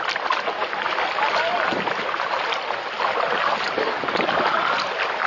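Sea water splashing and lapping around a kayak as it is paddled: a continuous wash of small splashes and drips with no single loud event.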